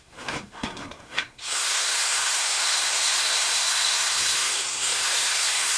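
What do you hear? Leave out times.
Cordless drill twisting a length of wire whose far end is clamped in a vise. Faint clicks and rattles come first.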